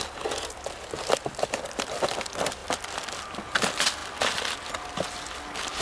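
Pine bark being pried off a dead log with a hatchet blade and pulled away by hand: a run of dry cracks, crackles and tearing.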